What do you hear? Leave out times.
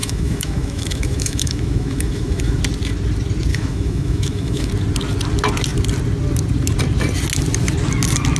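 A handful of sharp clicks and taps from hands working rubber bands around a PVC pipe.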